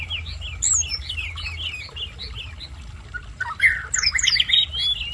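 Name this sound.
songbird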